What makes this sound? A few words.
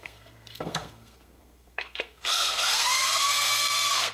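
cordless drill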